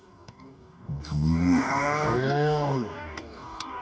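Several men shouting together in one long, drawn-out yell that starts about a second in and lasts about two seconds, cheering a cricket ball hit high for a six.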